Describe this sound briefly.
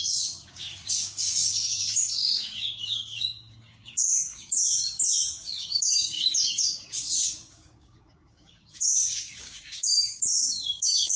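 Saffron finch (canário-da-terra) singing.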